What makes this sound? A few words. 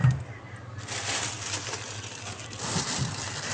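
plastic bag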